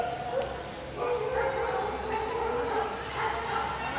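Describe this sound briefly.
A dog barking and yipping repeatedly while it runs an agility course, over background voices.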